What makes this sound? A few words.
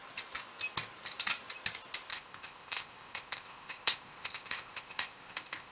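brayer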